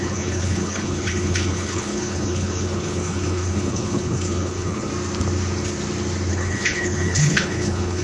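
Ship's machinery running with a steady low drone, with a few faint clicks and a short thin tone near the end.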